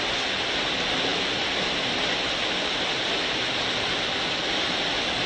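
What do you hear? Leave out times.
Steady, even hiss of background noise.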